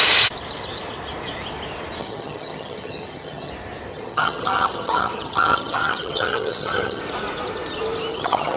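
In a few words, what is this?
birds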